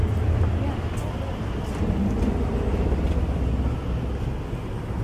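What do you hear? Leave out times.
Steady low rumble of city street traffic.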